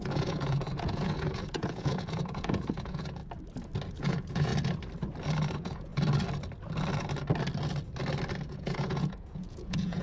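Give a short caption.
A small 17 ft boat's motor running under way, with a steady low hum under the rush and knocking of the hull over chop and loose gear rattling.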